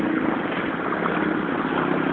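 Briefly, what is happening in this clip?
A motor engine running steadily with a low, even hum.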